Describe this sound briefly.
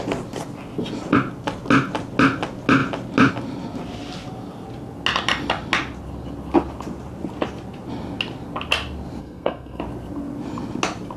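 An Allen key clicking and tapping against the bolts and seat plate of an office chair as the bolts are screwed down during assembly: irregular sharp clicks, some in quick runs, with short pauses between.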